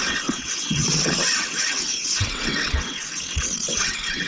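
Fishing reel clicking and ratcheting while a hooked bream is played on light line, with a few scattered low knocks.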